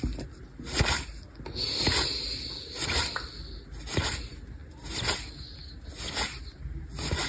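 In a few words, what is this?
trading cards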